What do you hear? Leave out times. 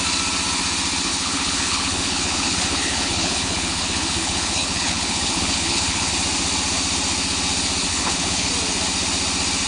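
Large vertical band saw running steadily while teak boards are ripped through its blade.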